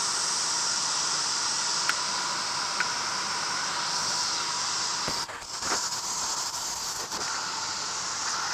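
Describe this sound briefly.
Steady rush of airflow over a wing-mounted camera on a Marquart MA-5 Charger biplane in flight: a hissing wind noise with a faint steady whine.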